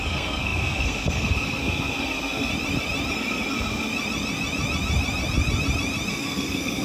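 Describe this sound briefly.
Electric passenger train giving off a steady electrical whine over a low rumble.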